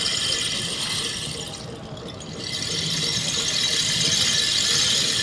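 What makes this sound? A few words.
buzzing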